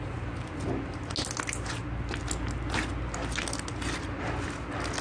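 Slime being squeezed and worked by hand, giving irregular sticky crackling clicks and pops that start about a second in.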